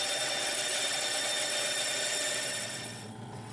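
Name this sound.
band saw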